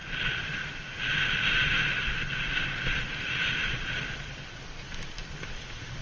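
Snowboard sliding and scraping over packed, tracked snow, with wind buffeting the microphone. The hiss of the board's edge is strongest from about one to four seconds in, then eases.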